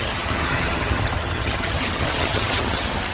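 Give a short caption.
Wind buffeting the microphone in uneven gusts over a steady rushing noise.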